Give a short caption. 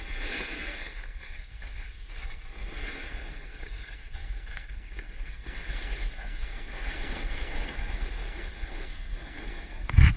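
Wind rushing over a GoPro Hero4's microphone, with edges hissing and scraping over groomed snow on a downhill run.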